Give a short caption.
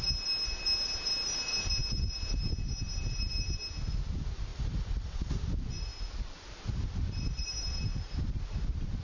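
Wind buffeting an outdoor microphone: a loud, uneven low rumble.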